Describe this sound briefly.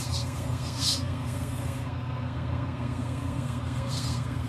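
Fine-tip ink pen scratching on paper in a handful of short drawing strokes.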